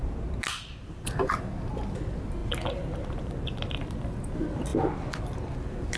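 Drinks being handled and sipped: sipping and swallowing from an energy-drink can, with a sharp click about half a second in and a few smaller clicks and rustles as a plastic bottle is opened near the end.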